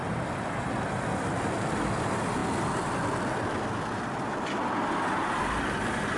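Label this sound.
truck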